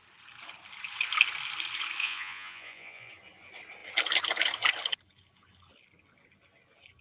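Food processor whirring as it grinds a thick chickpea, oat and tahini burger mixture, heard through video-call audio. It swells about a second in, runs louder in a surge around four seconds in, and cuts off sharply a little after five seconds.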